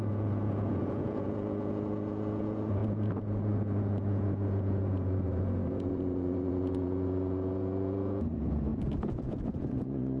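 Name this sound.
motorcycle engine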